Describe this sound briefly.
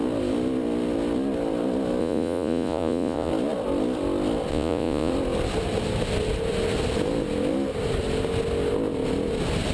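Dirt bike engine running on a trail ride, heard close up from a camera on the bike, its pitch rising and falling as the throttle changes.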